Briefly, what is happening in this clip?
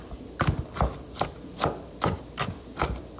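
Kitchen knife chopping celery on a wooden cutting board.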